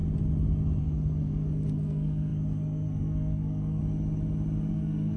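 A 6.7L Cummins diesel in a Ram 2500, heard steady in the cab at about 2,000 rpm with its VGT turbo's exhaust brake engaged. The brake is holding the truck and camper trailer back on a steep downgrade.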